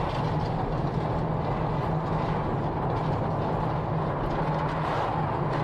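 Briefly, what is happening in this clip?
Steady road and engine noise inside a moving car's cabin at highway speed, under a constant low hum.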